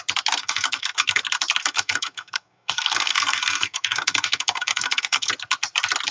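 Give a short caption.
Filco mechanical keyboard with Cherry MX Brown switches under fast touch typing.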